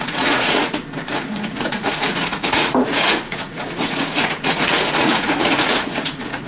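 Wrapping paper being torn and crumpled as a present is unwrapped: a run of crackling rustles, with a couple of louder crackles about three and five seconds in.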